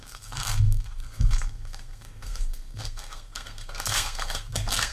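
A foil trading-card booster pack being torn open across its top: the wrapper crinkles and gives several short tearing rasps, the loudest about four seconds in.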